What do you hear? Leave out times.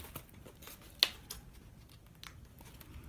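Styrofoam packaging insert and cardboard box being handled during unboxing: foam rubbing and scraping against the box, with rustles and light knocks in irregular bursts.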